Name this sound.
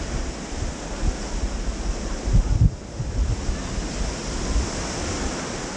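ocean waves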